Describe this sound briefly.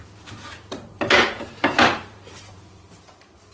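Three 25 mm thick wooden boards set down on a wooden work table.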